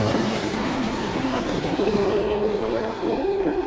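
Formula 5000 racing car's V8 engine at full throttle, its note climbing slowly as the car accelerates, with a short break in the note about three seconds in.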